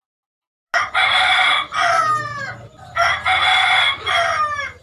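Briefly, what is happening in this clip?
Domestic rooster crowing.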